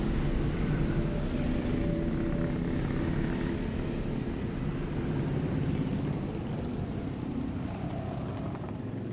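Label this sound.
motorcycle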